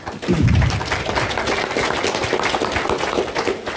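Audience applauding: dense clapping swells up about half a second in and dies away near the end. A low thump sounds early in the applause.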